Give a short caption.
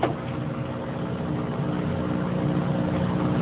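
A steady low droning hum, slowly growing louder.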